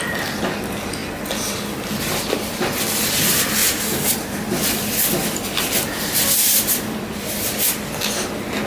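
Close-miked eating sounds: chewing and wet mouth smacks in short, irregular clicks, with the rustle of a paper tissue wiped over the face.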